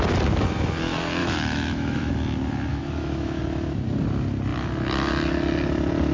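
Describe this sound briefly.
Dirt bike engines running, their pitch rising and falling with the throttle.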